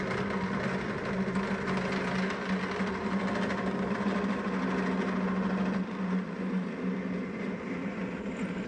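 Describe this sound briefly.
Pillar drill running with a steady hum while its bit is fed down into a stepped pulley, drilling a hole through it.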